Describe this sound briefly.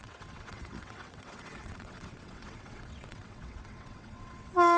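Horn of an approaching WAP-5 electric locomotive.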